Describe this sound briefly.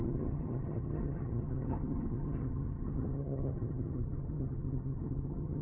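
Wind rushing over an onboard GoPro's microphone on a racing bicycle at speed, a steady low rumble.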